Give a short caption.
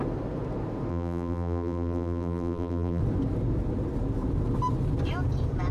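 Road and engine noise heard inside a moving car.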